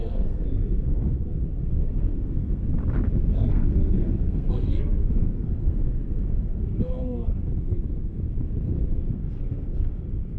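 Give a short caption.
Rushing air buffeting an action camera's microphone during a tandem paraglider flight, a constant low rumble. Short voice-like sounds break through it now and then.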